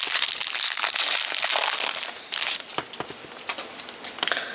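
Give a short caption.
Foil wrapper of a Panini Prestige football card pack crinkling and tearing as it is ripped open.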